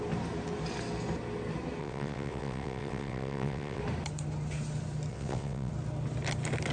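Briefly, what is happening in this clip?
A motor vehicle running with a steady low hum.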